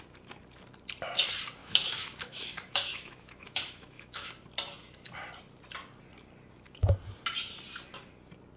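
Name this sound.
chewing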